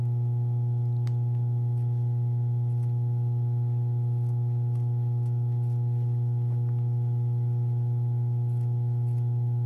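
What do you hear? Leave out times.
Steady low hum of an industrial sewing machine's electric motor running idle, with a few faint clicks of scissors snipping cloth.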